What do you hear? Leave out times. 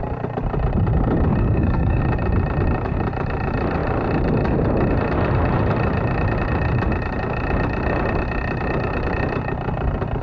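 Paramotor engine idling steadily, with low gusts of wind rumbling on the microphone now and then.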